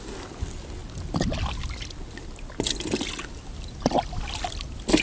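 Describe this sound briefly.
Pond water scooped with a plastic cup and poured into a plastic bucket: splashing and trickling.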